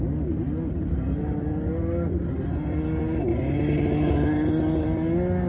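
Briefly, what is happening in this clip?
Kawasaki X2 stand-up jet ski's two-stroke engine revving up and down over and over during freestyle tricks, its pitch climbing and falling, with water churning around the hull.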